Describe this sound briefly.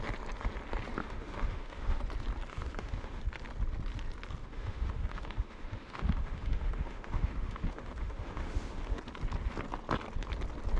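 Mountain bike ridden along a rough cross-country trail, heard from on board: a steady rush of tyre noise with many quick clicks and rattles from the bike over the bumps, and wind rumbling on the microphone.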